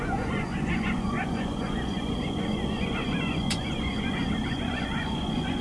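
A pack of coyotes yipping and howling together in a chorus of many overlapping, wavering yelps. A steady high tone joins about two seconds in and holds until near the end, and a single sharp click sounds near the middle.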